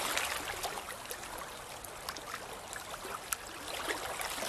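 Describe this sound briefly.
Small waves lapping, a steady watery wash broken by many small, irregular splashes.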